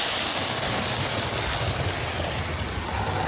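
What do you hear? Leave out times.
Model Gordon locomotive running on its track with a breakdown crane in tow.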